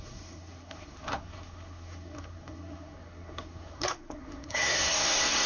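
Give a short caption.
Cordless drill-driver driving screws into a plastic ceiling-mounted air-conditioner return cover.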